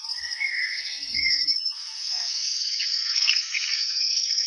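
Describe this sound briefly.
Forest ambience of insects trilling steadily on a high, fast-pulsing note.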